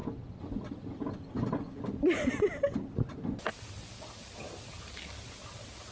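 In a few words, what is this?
laughter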